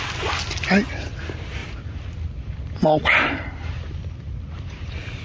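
Sparse speech: a man says a word or two, counting aloud, over a steady low background rumble with a brief hiss just after the louder word about two and a half seconds in.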